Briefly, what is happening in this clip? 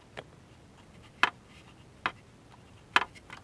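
Light clicks and taps of small hobby tools and bottles being handled at a modelling bench.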